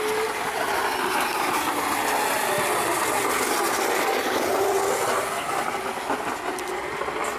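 A motor running, its noise swelling to a peak about four seconds in and then fading, with a faint hum under it.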